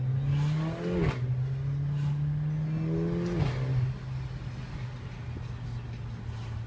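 Mercedes-AMG A45's turbocharged 2.0-litre four-cylinder accelerating through the gears, heard from inside the cabin. The engine note climbs and drops sharply at an upshift about a second in, climbs again and drops at a second upshift nearly four seconds in, then settles into a steady cruise.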